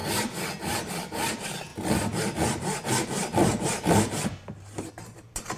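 Japanese pull saw crosscutting a square timber by hand: quick, even rasping strokes, about four a second, with a brief pause about two-thirds through before the strokes resume.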